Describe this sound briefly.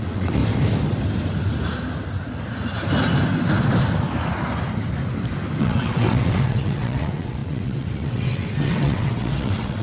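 Loud double-stack intermodal freight train rolling past: steel wheels on rail, with clacks as the trucks pass over the rail joints.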